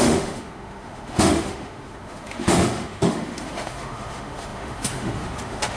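Metal pry bar striking and forcing a wooden back door: four loud bangs over about three seconds, the last two close together.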